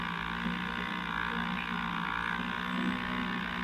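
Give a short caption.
Lohmann 18cc two-stroke variable-compression diesel moped engine running steadily while the moped is ridden along.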